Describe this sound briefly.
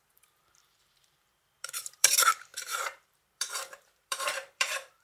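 A spoon scooping and scraping spicy bamboo-shoot salad against a dish to serve it, in about six short scrapes with quiet gaps between them.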